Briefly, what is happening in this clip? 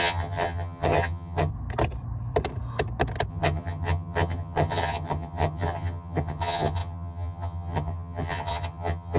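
Ratcheting 8 mm wrench clicking in quick, uneven strokes as it drives the self-tapping screws that hold the blower motor to its plastic housing. A steady low hum runs underneath.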